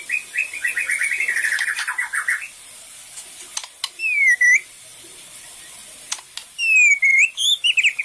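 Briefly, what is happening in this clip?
White-rumped shama (Borneo murai batu) singing.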